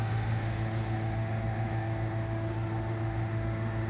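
Petrol engine of a hot-air balloon inflator fan running steadily at speed, a low hum with a fast even pulse, blowing cold air into the balloon envelope during cold inflation.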